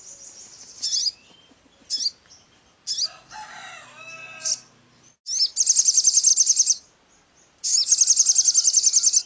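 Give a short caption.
Male olive-backed sunbird calling.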